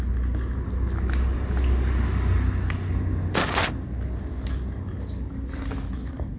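Kittens and cats crunching dry kibble from plastic bowls: many small irregular crunches and clicks. About three seconds in there is a brief, loud noise.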